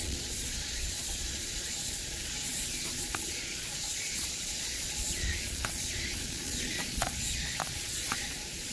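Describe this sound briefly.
Woodland ambience: a steady high hiss, with a few faint clicks and rustles scattered through it.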